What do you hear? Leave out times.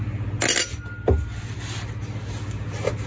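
Metal parts and tools handled while the motor of a Metabo MFE 40 wall chaser is dismantled on a workbench: a few sharp clinks and knocks and stretches of scraping and rubbing, over a steady low hum.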